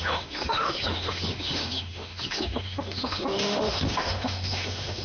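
A flock of native chickens clucking and calling while they feed, with many short, high peeping calls several times a second and one louder, lower squawk just before three and a half seconds in.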